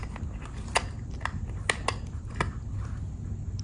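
About five light, sharp clicks of a USB plug and a translucent plastic USB hub being handled as the plug is fitted into a port, spread over the first three seconds.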